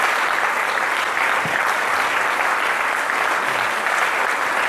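Audience applauding steadily: many hands clapping in an even, dense patter.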